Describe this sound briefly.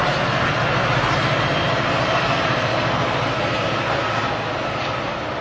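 Passenger train passing close by on the railway line.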